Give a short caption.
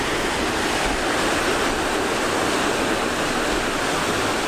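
Steady rush of river water pouring over a low weir.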